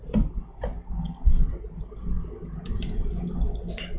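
Clicks of a computer mouse and keyboard: a few single clicks, then a quick run of them about three seconds in, as an update is pulled up on the computer.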